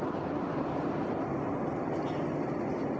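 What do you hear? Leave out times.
Steady in-flight cabin noise of an Airbus A320-232: an even rush from its IAE V2500 turbofan engines and the airflow past the fuselage, heard from a window seat beside the engine.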